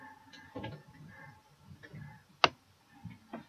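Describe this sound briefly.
A few sharp clicks.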